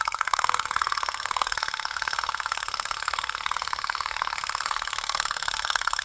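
Toy tin pop-pop boat running, its candle-heated boiler giving a rapid, even popping rattle.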